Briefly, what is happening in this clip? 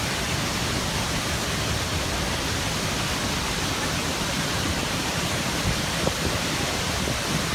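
Steady, dense rushing of the Horseshoe Falls at Niagara, heavy water pouring over the brink.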